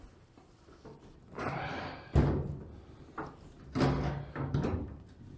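Coated steel roofing sheet being bent and pried open at a folded seam with hand seaming pliers: three bursts of creaking, scraping metal, about two seconds apart, each with a sharp clank.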